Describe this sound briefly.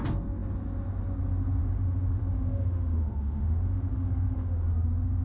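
Hydraulic excavator's diesel engine and hydraulic pump running under working load, heard from inside the cab; the engine's steady drone sags in pitch for a moment several times as the hydraulics take load.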